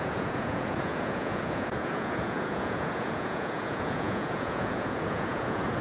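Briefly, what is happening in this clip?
Sea surf breaking and washing up a sandy beach.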